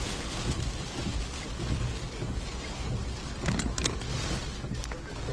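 Hurricane rain and gusting wind beating on a parked truck, heard from inside the cab as a steady rush with a low rumble. A few sharp clicks about three and a half seconds in.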